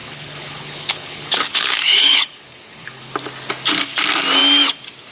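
Cordless Milwaukee Fuel impact gun running twice, each run under a second with a motor whine that rises in pitch, as it spins out the shouldered valve cover perimeter bolts of a Cadillac Northstar V8. Faint clicks of the bolts and socket come between the runs.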